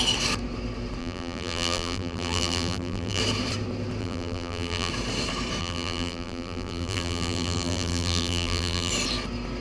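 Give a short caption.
Band saw running, its blade cutting through a thick wooden block along a curved line, with a steady hum under the rasp of the blade in the wood.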